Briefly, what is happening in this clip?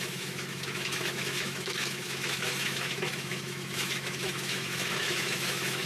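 AGR Leopar 10 mulcher-shredder, driven by a tractor's engine, shredding pruned orchard branches: the engine runs steadily under load beneath a continuous crackling and crunching of wood. The crunching swells into several louder surges as thicker branches go in.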